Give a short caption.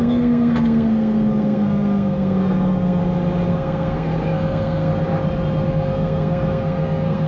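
John Deere 8530 tractor's six-cylinder diesel engine running steadily under load, pulling a seven-bottom moldboard plough through the soil. Its note rises.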